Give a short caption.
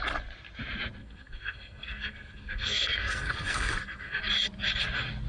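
Dry fallen leaves rustling and scraping in several irregular bursts, with a low steady hum underneath.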